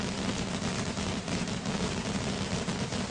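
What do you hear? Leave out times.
A dense, unbroken barrage of sky rockets (voladores) bursting, the bangs following so closely that they merge into one continuous, steady din with no pause.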